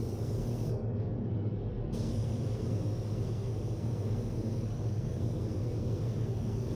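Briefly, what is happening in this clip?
Automotive paint booth's ventilation fans running, a steady low rumble of moving air.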